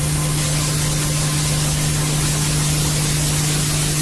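Steady hiss with a continuous low electrical hum and no programme sound: the noise floor of an analogue VHS recording of a TV broadcast.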